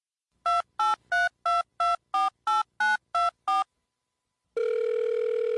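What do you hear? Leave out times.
Telephone keypad tones.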